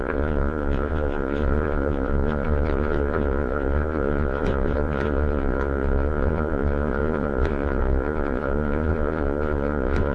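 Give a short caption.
Ride noise of a bicycle on the move: a steady low rumble of wind and tyres.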